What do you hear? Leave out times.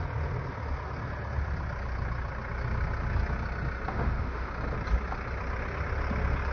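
Heavy diesel engines of a dumper truck and a backhoe loader running steadily.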